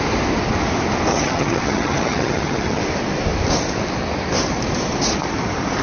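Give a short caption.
Small waves breaking and washing up a beach, with wind on the microphone, as a steady rushing noise. A few brief high crackles break through it.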